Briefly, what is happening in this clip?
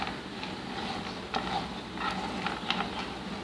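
Fingers scraping and picking up hard nut pieces on a plastic cutting board.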